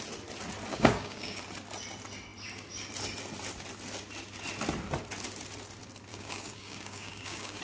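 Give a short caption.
Clear plastic wrapping crinkling and rustling as a keyboard is handled and pulled out of its cardboard box.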